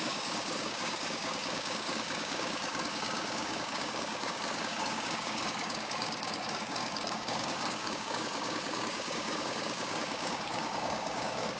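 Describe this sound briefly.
2007 Harley-Davidson Dyna Street Bob's 103-cubic-inch Twin Cam V-twin with aftermarket cams, idling steadily.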